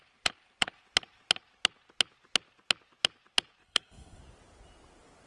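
A carved wooden sap tap being hammered into a drilled hole in a birch trunk: a dozen light, even knocks about three a second, stopping about four seconds in. After that there is only faint outdoor background.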